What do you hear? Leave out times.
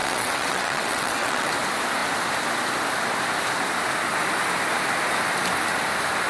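Heavy rain downpour: a dense, steady hiss of rain falling on tile roofs, parked cars and wet pavement.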